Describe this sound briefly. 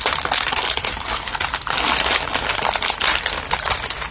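A white plastic mailer bag crinkling and rustling as it is handled, slit open and emptied.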